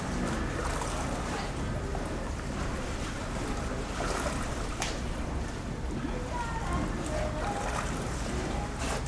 San Marco, Venezia, Italien - s. marco vallaresso
s. marco vallaresso, venezia
26 October 2009, 02:04